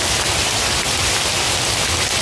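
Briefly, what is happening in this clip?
Steady rain falling on forest leaves, with a few scattered louder drips.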